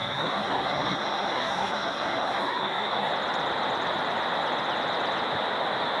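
Steady outdoor background noise with no distinct events, and a faint high trill from about a half to two and a half seconds in.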